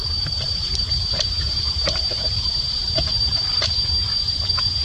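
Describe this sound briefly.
Outdoor forest-floor sound: a steady high-pitched whine with scattered light clicks and crackles of dry leaf litter as macaques move about, over a constant low rumble.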